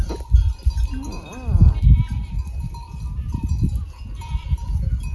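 A single long, wavering bleat from a sheep or goat of the flock, about a second in, over a steady low rumble.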